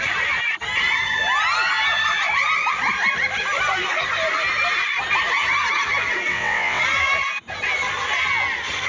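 A group of people shouting, shrieking and cheering excitedly, many voices overlapping, as they egg on players in a balloon-popping game.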